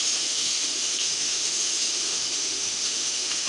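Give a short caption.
Grated beetroot mix sizzling in hot coconut oil in a kadai as it is tipped in on top of the fried mustard seeds, shallots and curry leaves: a steady frying hiss.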